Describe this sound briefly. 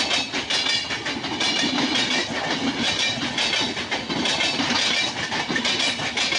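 Electric freight train approaching at speed.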